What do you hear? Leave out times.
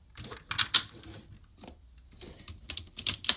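Hard plastic toy-robot parts clicking, snapping and rattling as limb pieces are pulled off and pushed onto the joints of combining DX robot toys, in many sharp irregular clicks.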